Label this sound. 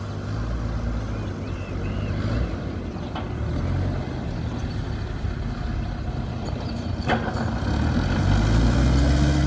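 diesel engine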